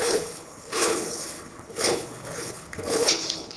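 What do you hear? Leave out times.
Wooden spatula stirring peanuts through hot salt in a heavy-bottomed metal kadhai, dry-roasting them.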